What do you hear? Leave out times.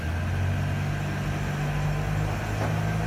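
The engine of a Kaystar 3.5-ton four-wheel-drive off-road forklift running under way, its note rising and falling as the machine drives and turns.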